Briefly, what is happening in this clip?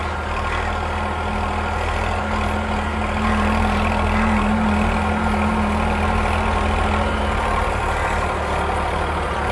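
Farm tractor's engine running under load as it works a dry field.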